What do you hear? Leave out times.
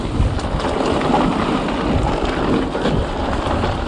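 Mountain bike rolling along a dirt trail: steady tyre and trail noise with rattles and sharp knocks over bumps, and wind rumbling on the microphone.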